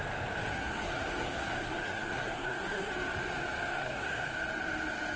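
Electric commuter train rolling on snowy track with a loud, steady rumble and a steady high whine, while a lower motor tone slowly falls in pitch as the train slows.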